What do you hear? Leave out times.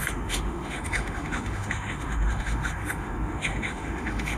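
Small pet rodent nibbling a piece of carrot.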